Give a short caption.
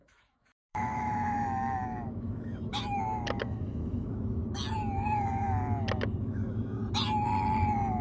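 A pug howling in the back seat of a moving car.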